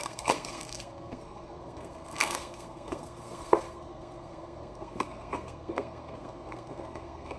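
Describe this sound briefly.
Cardboard card box being torn and pried open: the paperboard flaps crackle and rustle, broken by several sharp snaps and clicks as they give way.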